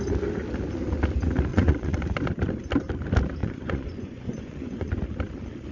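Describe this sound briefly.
Mountain bike riding down a dry dirt singletrack: a steady low rumble of tyres and the moving bike, with frequent sharp clicks and rattles as it jolts over the rough trail.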